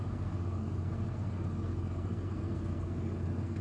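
Spreader truck's engine running steadily under load, a low drone heard from inside the closed cab as the truck drives across the pasture.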